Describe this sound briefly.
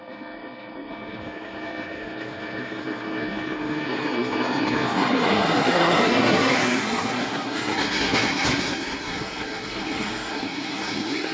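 Freight train approaching and passing.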